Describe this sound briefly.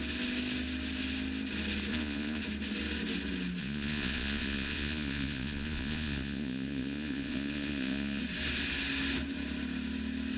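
Lotus 7 replica's engine heard from the open cockpit at racing speed, the revs climbing and falling back again and again through gear changes and corners.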